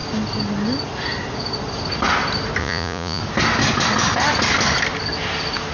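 Clicks and rattles of the dog cart's metal shafts and harness fittings being handled: a single sharp click about two seconds in, then a quick run of clicks and rattles lasting over a second. An insect chirps steadily in the background, about three chirps a second.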